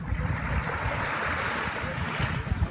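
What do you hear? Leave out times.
Small, gentle waves washing up a sandy shore in calm, shallow water, a steady hiss of surf, with a low rumble of wind on the microphone underneath.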